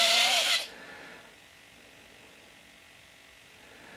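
A pair of RC Aerodyne electric retracts whining as their motors swing the two wheel legs over, the pitch rising slightly before the motors stop under a second in.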